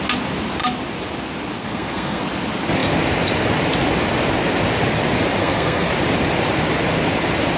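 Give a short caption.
Rushing stream water, a steady noise.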